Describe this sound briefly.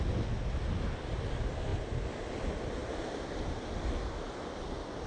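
Sea surf breaking and washing against rocks, with wind buffeting the microphone.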